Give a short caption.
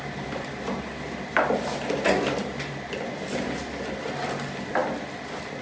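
Trapped mice scrambling inside a plastic bucket under a wire lid: scattered light scratches and taps.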